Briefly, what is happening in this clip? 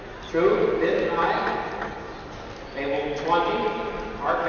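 Voices talking in a large hall, with a few sharp clicks of a table tennis ball being struck.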